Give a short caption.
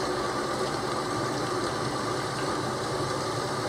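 Steady rain ambience, an even hiss with a low rumble beneath.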